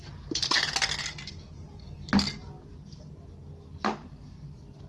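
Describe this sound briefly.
Metal spray cans and painting tools handled on the worktable: scattered clinks and knocks.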